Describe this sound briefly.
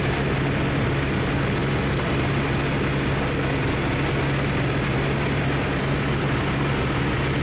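Steady drone of a small aircraft's engine, heard from inside the cabin, with a strong low hum that holds an even pitch and level throughout.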